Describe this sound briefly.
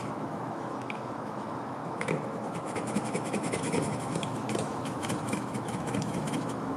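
Scraping and picking stripped paint residue off a metal gauge-stand base with a small pointed tool.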